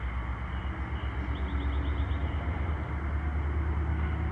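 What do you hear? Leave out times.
Diesel freight locomotive approaching, its engine running with a low steady sound that grows gradually louder as it nears.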